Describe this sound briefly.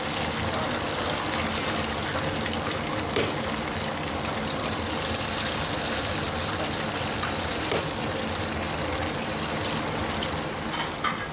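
Falafel balls sizzling in hot oil in a small electric deep fryer.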